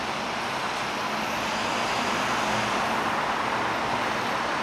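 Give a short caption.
Steady city traffic noise: a continuous wash of passing cars and other road vehicles.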